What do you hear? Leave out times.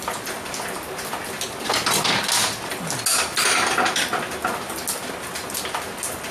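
Metal hand tools and pump parts clinking and clanking on a workbench during assembly.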